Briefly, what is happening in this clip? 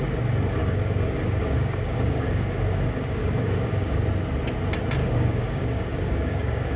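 Steady low rumble at a gas stove where a pan of broth with vegetables and chikuwa is boiling hard.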